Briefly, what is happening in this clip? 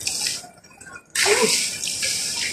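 Crowd of pilgrims: scattered voices with intermittent loud rushing noise.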